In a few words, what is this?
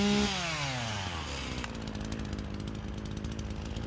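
chainsaw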